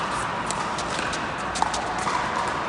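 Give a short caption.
Pickleball paddles striking the hard plastic ball in a fast rally at the net.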